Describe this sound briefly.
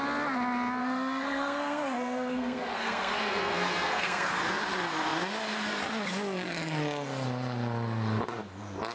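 Lancia Delta racing car's engine revving hard through the gears, its pitch climbing steeply and dropping back at each shift or lift, over and over as it drives the course. The sound jumps abruptly a few times where separate passages are joined.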